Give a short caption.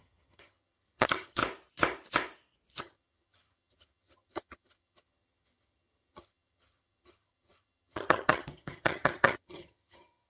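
Kitchen knife chopping food on a wooden cutting board in bursts.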